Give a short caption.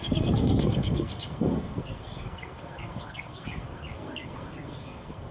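Songbirds calling.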